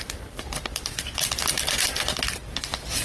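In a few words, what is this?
foil wrapper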